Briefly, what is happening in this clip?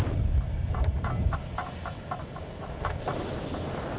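Steady wind rumble and buffeting on the microphone of a GoPro carried by a high-altitude balloon payload, with scattered small clicks and knocks from the swinging payload.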